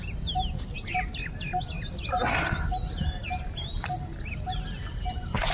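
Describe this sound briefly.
Outdoor bird chirping: many short, quick calls.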